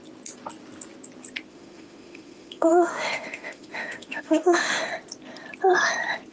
Sound effects > Human sounds and actions
Rubbing, licking, and sucking a girl's vagina! Moaning and fucking included.